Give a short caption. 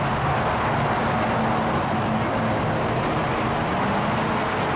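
Steady road traffic noise: cars and trucks driving through an intersection, their engine and tyre noise blending into an even wash of sound.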